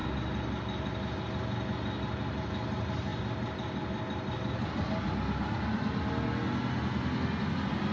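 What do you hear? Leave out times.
Interior drivetrain sound of a 1989 Gillig Phantom transit bus with a Detroit Diesel Series 50 engine and Voith D863.2 transmission.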